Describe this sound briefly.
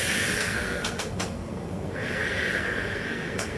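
A woman breathing slowly and audibly in a deep-breathing exercise.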